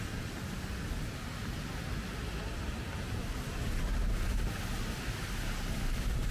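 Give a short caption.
Rainy city street ambience: a steady hiss of rain and car tyres on wet pavement, with passing traffic.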